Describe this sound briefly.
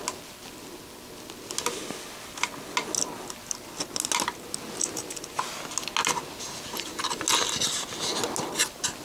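Irregular small clicks and taps.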